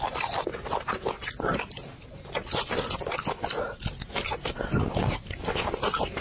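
Close-miked mouth sounds of a person eating bone marrow: wet chewing and smacking with many quick clicks, and a louder, deeper wet sound about five seconds in.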